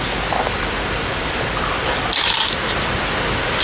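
Go stones being handled on the wooden board and in the stone bowl: a short clatter a little past halfway and another near the end as a hand reaches into the bowl of white stones, over a steady background hiss.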